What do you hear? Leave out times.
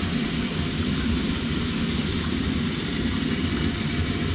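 Steady hum and hiss of a running reflux still and its circulating cooling water.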